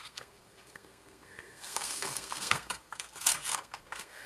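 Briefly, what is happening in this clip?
Disposable aluminium grill trays crinkling and clattering as they are handled and set in place on the grill, in irregular short bursts of rustling and clicks.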